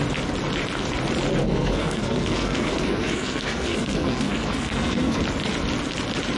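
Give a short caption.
Steady tropical rain falling on rainforest foliage.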